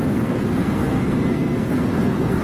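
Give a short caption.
Bogie oil tank wagons of a freight train rolling past close at speed: a loud, steady rumble of steel wheels on the rails.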